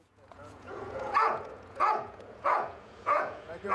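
A dog barking repeatedly: about five short barks, evenly spaced a little over half a second apart, starting about a second in.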